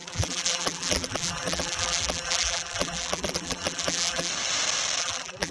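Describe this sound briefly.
Aerial fireworks going off in rapid succession.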